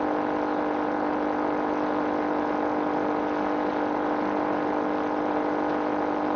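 Steady mechanical hum: a motor or fan whirring evenly at several fixed pitches, without change.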